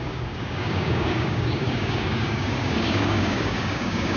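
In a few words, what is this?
jet airliner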